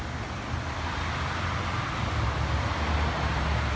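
Steady traffic noise from cars on a busy multi-lane city road, a low rumble that swells a little in the second half.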